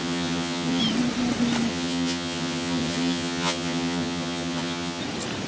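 Hands digging and feeling through soft wet mud, with a few small sharp clicks and squelches. Under it is a faint outdoor hiss and a low drawn-out sound that comes and goes.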